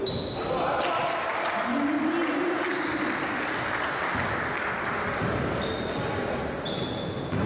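Basketball game on a gym court: sneakers give short high squeaks on the court floor about half a second in and twice near the end, over the thuds of a ball bouncing. Players' voices call out underneath.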